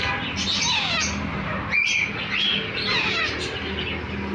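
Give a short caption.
Young parakeets squawking: many short, harsh calls overlapping without a break, some falling in pitch, mixed with the chirping of other cage birds. A low steady hum runs underneath.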